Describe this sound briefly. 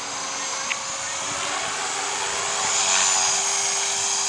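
Align T-Rex 450 electric RC helicopter in flight: the steady whine of its motor and the buzz of its spinning rotor.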